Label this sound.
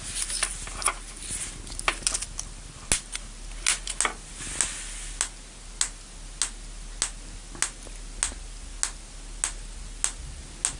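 spark plug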